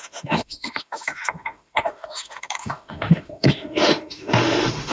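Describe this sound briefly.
Irregular soft clicks and taps with short stretches of rustling, coming in uneven bursts with brief silent gaps.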